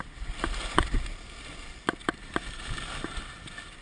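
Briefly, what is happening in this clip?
Skis hissing and scraping over packed, groomed snow on a downhill run.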